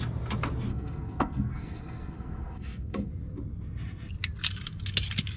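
Metal hand tools clicking and clinking during work on a small electric fuel pump and its hose, with a quick run of clicks about four and a half seconds in.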